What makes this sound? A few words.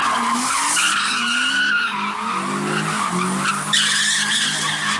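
car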